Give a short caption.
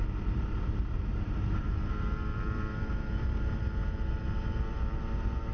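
Kawasaki Ninja RR 150's two-stroke single-cylinder engine through an aftermarket racing exhaust, running continuously as the bike is ridden.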